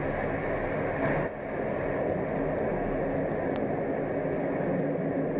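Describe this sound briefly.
Blue Origin New Shepard's BE-3 rocket engine running at liftoff, heard through the crew capsule's walls as a loud, steady, low noise.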